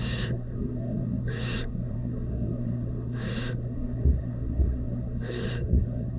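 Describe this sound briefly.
Barn owl nestlings giving their hissing, snore-like food-begging calls.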